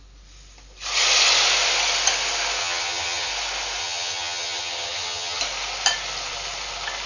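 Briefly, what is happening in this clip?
Marinated mutton and onions dropped into hot mustard oil and ghee in a pressure cooker.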